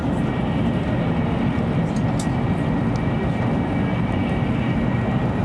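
Shinkansen bullet train running at speed, heard from inside the passenger car: a steady, loud rumble and rush with a faint steady whine above it.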